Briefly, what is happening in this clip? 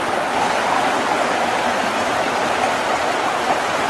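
Water rushing and splashing steadily in a boat's wake.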